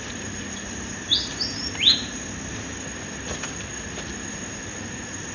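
Steady high-pitched drone of an insect chorus, with a bird giving three short rising chirps about one and a half seconds in.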